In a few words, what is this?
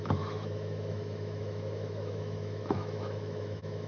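embroidery needle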